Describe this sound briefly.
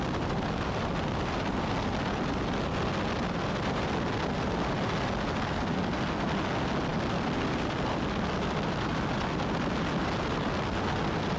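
Unlimited hydroplane's Lycoming T55 gas-turbine engine running at racing speed, heard onboard as a loud, unbroken rush of engine and wind noise that holds an even level throughout.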